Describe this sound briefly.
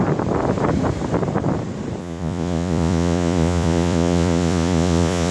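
Surf washing in over a sandy beach, with wind buffeting the microphone in a steady low rumble.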